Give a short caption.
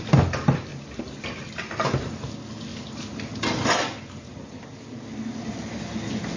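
Tempeh and chili-garlic-shallot paste frying in oil in a pan, a steady sizzle, with a few knocks and clatters.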